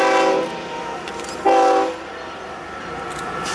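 Diesel freight locomotive's air horn sounding a chord: a blast of about a second, then a shorter one about a second later, over the rumble of the approaching train, which grows louder near the end.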